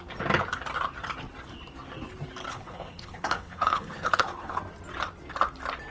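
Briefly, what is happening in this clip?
A litter of Siberian husky puppies eating dry kibble from a plastic dish: a steady run of quick crunches and clicks as they chew.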